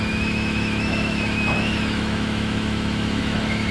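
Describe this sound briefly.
Steam locomotives standing with steam up: a steady low hum under an even hiss.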